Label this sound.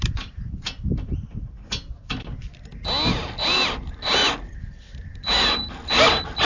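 cordless drill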